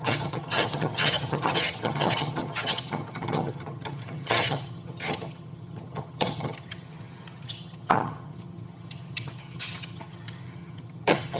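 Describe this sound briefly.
Hand ratchet clicking in short runs with pauses between, as the mounting bolts of a motorcycle footpeg mount are tightened down.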